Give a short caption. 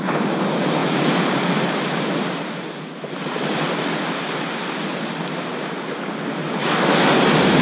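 Ocean surf breaking and washing up a sandy beach, swelling and fading with each of several waves.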